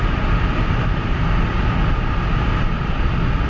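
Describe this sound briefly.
Inside the cabin of a Wartburg 1.3 cruising on the motorway: steady engine drone from its Volkswagen-built 1.3-litre four-cylinder, mixed with tyre and wind noise, and a steady high whine running through it.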